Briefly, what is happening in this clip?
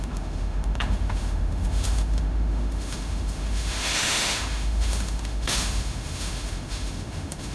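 Leafy branches and brush rustling as they are pulled and dragged by hand, with scattered sharp cracks of dry twigs snapping.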